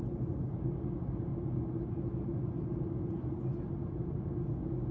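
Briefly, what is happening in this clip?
Steady cabin drone of a Boeing 737-800 in flight on descent: the CFM56-7B engines and rushing airflow, with a constant low hum.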